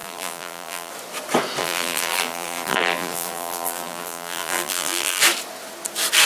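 Hands rubbing and pressing foam strips onto a foam seat base: irregular rustling scrapes and handling clicks, with a sharp knock about two and a half seconds in. The sound cuts off abruptly shortly before the end.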